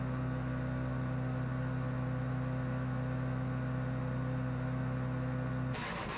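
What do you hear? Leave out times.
Harbor Freight Predator wood chipper's gas engine running steadily at speed while branches are fed through, with brief crackling bursts of wood being chipped.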